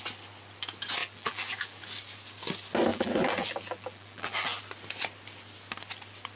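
Sheet of clear self-adhesive plastic film crackling as it is handled and laid onto a card, a run of irregular sharp crackles that is loudest about two and a half to three and a half seconds in.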